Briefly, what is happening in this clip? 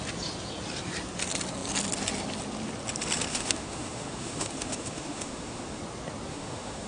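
Pet rat chewing and tugging at dry plant fibres, making faint, irregular crunching and crinkling clicks that come in scattered clusters.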